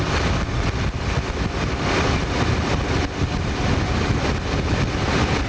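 Wind buffeting a microphone held out of the window of a moving DE II diesel multiple unit, over the train's low running rumble.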